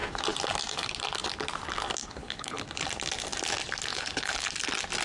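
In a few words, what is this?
plastic packaging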